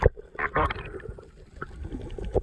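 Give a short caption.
Water gurgling and bubbling, heard underwater, uneven in level.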